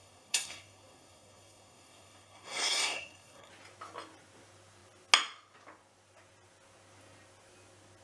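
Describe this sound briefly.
Metal kitchen tongs clicking and clinking against ceramic plates and each other while picking up steak slices and french fries and laying them into a bread roll.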